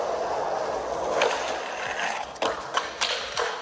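Skateboard wheels rolling over smooth concrete with a steady gritty rumble. In the second half this gives way to about four sharp wooden clacks and knocks of the board.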